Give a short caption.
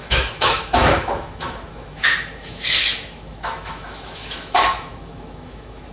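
A string of sharp knocks and clatters, about seven in all.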